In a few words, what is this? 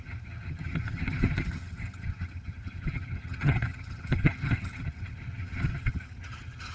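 wind noise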